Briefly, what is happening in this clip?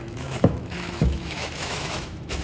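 Clear plastic packaging bag crinkling and rustling as it is cut open and pulled off an air rifle.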